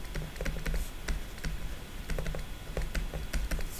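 Plastic stylus tapping and scratching on a tablet's writing surface during handwriting: an irregular run of light clicks, several a second.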